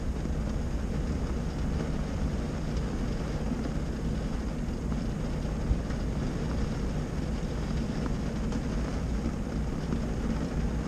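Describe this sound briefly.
Rain falling on a stationary car's roof and windshield, heard from inside the cabin as a steady hiss over a low rumble, with a few sharper taps now and then.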